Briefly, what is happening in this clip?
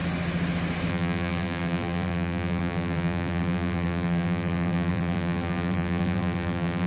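Large band sawmill running steadily as its blade cuts lengthwise through a big, weathered, dry tamarind log fed through by hand: a constant low machine hum under a broad hiss from the cut.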